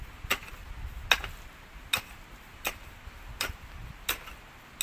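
A hand digging tool striking stony ground in a steady rhythm, seven sharp knocks a bit faster than one a second, over a low rumble: trench-digging by hand along a buried water pipe.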